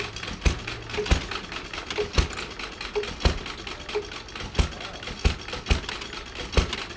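Small stationary engine running and belt-driving a scale-model Case hay baler, with sharp mechanical knocks roughly once or twice a second.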